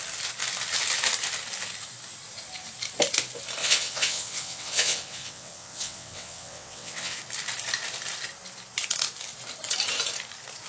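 Parle-G biscuits being broken up by hand in a steel mixer jar: a run of irregular crisp snaps and crackles.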